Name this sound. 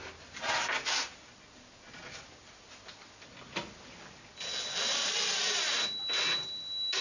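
cordless drill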